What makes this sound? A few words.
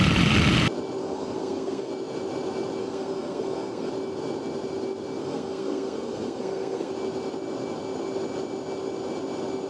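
jet aircraft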